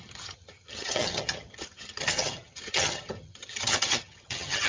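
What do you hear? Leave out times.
Boiled blood cockles scooped with a wire skimmer and tipped into a plastic colander over a steel sink: shells clattering against metal and plastic in irregular bursts, with splashing water.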